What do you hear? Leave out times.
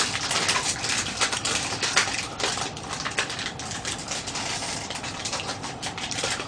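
Irregular rustling with light clicks and taps from things being handled on a table.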